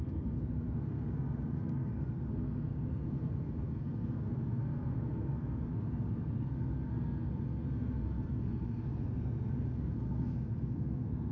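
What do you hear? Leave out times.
Steady cabin rumble of an Airbus A330-900neo climbing after takeoff: Rolls-Royce Trent 7000 engine noise and airflow, heard from a seat over the wing.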